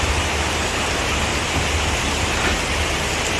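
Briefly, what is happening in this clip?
Steady rush of a mountain stream flowing over rocks.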